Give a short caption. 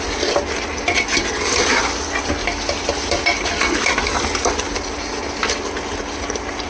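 Mutton frying in oil in a pot (the bhuna stage, fried until the oil separates), sizzling steadily. A spoon scrapes and clinks against the pot as the meat is stirred.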